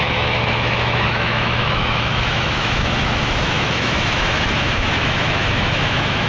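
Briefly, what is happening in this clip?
Small propeller plane's engine droning as it flies away, fading gradually, under a steady hiss of surf and wind.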